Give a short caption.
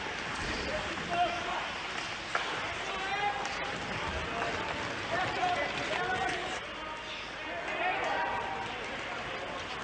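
Ice hockey play in an empty arena: skates scraping the ice and sharp knocks of sticks and puck, with short voices calling out now and then.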